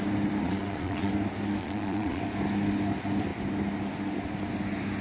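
Steady low engine drone from a red catamaran ferry motoring across the lake, heard over a hiss of wind and small waves on the pebble shore.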